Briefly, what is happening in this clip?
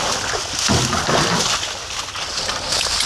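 Dry bulrush stalks rustling as a dog pushes through them beside a canoe, with water sloshing against the hull and a couple of short knocks.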